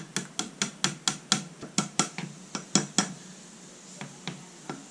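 Quick, light hammer taps, about four a second, driving wooden dowels into the holes in a bookcase panel. About three seconds in the tapping thins out to a few fainter taps.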